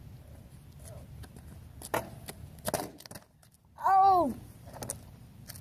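A few sharp knocks, then a short vocal exclamation from a boy about three and a half seconds in, its pitch rising and then falling. This is the loudest sound, and another knock follows it.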